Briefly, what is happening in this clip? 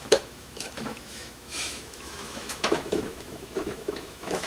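Small clicks, taps and rustles of a screwdriver working screw terminals and of stiff control wires being handled on a contactor and terminal block.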